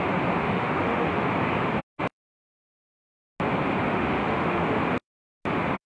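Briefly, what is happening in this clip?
Fast-flowing floodwater rushing in a steady, even noise, broken by abrupt dropouts to dead silence.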